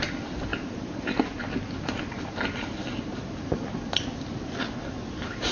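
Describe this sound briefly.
Close-miked chewing of a burger: steady wet chewing with many small mouth clicks and smacks scattered throughout.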